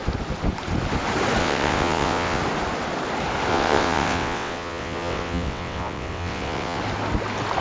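Small waves washing over shallow sand at the water's edge, the surf swelling to its loudest in the middle, with wind buffeting the microphone.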